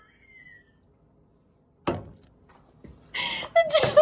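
High-pitched vocal whining from a prank reaction, trailing off within the first second, then a sudden loud burst about two seconds in and loud high shrieks near the end.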